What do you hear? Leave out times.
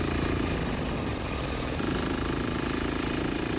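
Go-kart's 10-horsepower Kohler single-cylinder turbo diesel running hard under load as the kart is driven.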